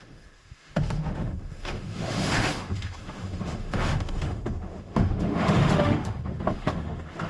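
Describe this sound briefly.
Canoe being unloaded and lifted out of the water: a run of irregular hollow knocks and scrapes against the hull.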